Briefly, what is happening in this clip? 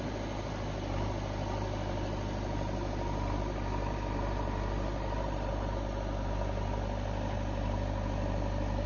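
Diesel engines of a JCB backhoe loader and a Massey Ferguson tractor idling, a steady low drone that holds an even pitch throughout.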